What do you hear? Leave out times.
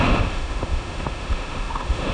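Rustling of dry grass and clothing as a person moves and settles down on the ground.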